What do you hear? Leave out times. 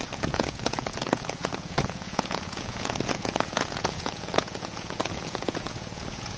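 Heavy monsoon rain falling steadily on a wet brick road and leafy vegetation.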